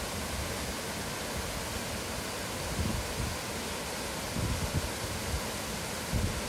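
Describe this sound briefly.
Steady rushing of Iwaryuji Falls, a four-tier waterfall with a 40 m drop.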